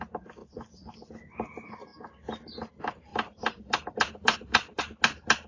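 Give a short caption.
Screwdriver turning screws through a speaker's metal front panel into its cabinet.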